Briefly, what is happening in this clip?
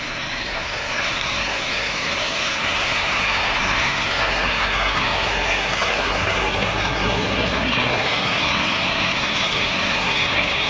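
Farm tractor engines running steadily as a procession of tractors drives past.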